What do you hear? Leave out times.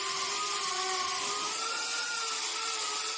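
Small ducted FPV quadcopter's electric motors and propellers whining steadily, the pitch wavering up and down with the throttle.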